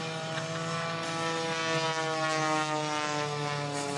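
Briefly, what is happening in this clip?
Propeller-driven aerobatic plane's engine droning, its pitch sliding slowly downward, over a steady low hum.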